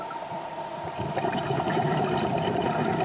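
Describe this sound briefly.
A scuba diver's breathing heard underwater.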